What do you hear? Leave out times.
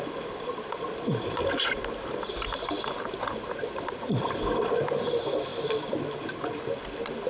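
Scuba diver breathing through a regulator underwater.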